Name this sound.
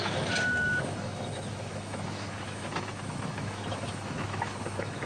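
vehicle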